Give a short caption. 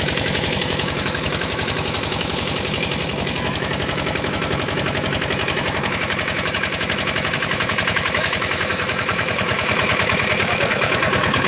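Motor boat's engine running steadily at close range, its firing strokes making a rapid, even knocking beat.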